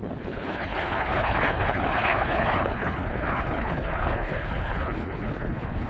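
Airbus A330's twin Rolls-Royce Trent 700 jet engines at takeoff thrust as it climbs out: a steady, deep roar that swells louder about a second in and holds.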